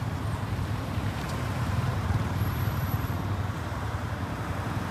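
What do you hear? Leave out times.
An engine running steadily, a low even rumble that stays on throughout.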